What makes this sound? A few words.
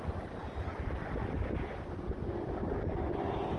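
wind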